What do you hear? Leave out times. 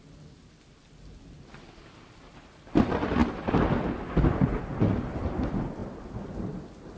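Steady rain with rolling thunder.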